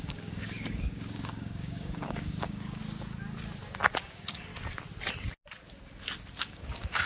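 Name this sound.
rooster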